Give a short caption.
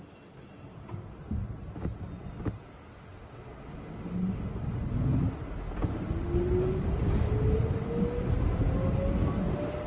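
R68-series subway train pulling out of a station and accelerating into the tunnel: the traction motors whine, rising steadily in pitch, over a growing rumble of wheels on rails.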